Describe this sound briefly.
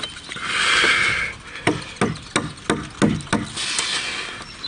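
A rubber mallet repeatedly striking the wooden handle of a woodcarving gouge, driving it into a plank.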